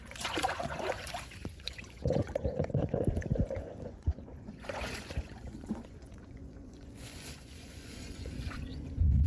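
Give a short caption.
Water splashing and sloshing in irregular bursts as someone wades and works with their hands in a stream.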